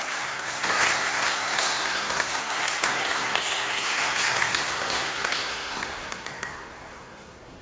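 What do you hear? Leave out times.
Audience applauding.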